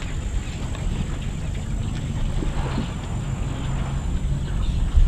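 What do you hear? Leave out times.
Outdoor ambience at a waterhole.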